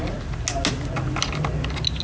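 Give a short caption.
Small Torx T10 screwdriver backing out the screws of a hard drive's metal mounting bracket: irregular sharp clicks and ticks as the driver works the screws.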